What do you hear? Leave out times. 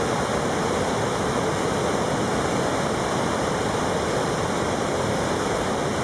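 Steady rush of the Gave de Pau river running high through rapids, its large breaking whitewater waves making an unbroken wall of water noise.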